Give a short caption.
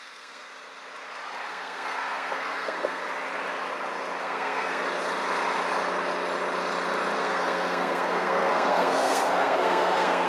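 Canadian Pacific EMD FP9A diesel locomotive with its engine running steadily.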